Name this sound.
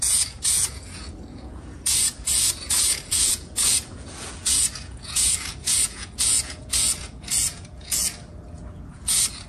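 spray can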